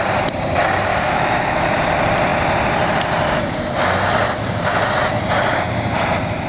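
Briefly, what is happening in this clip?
Scania R620's V8 diesel engine idling steadily.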